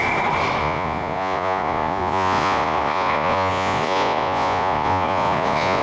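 Ice hockey skates scraping and carving on the ice of an indoor rink. A brief high squeal comes near the start, and sharp clacks of sticks and puck follow about three and four seconds in, with the loudest clack near the end.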